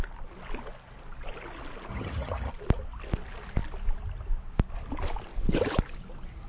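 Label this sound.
water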